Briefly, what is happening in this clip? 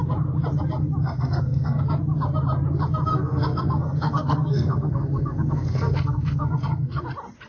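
Chukar partridges calling in rapid, repeated clucking notes.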